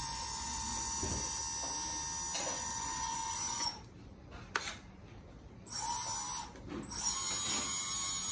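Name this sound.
hydraulic pump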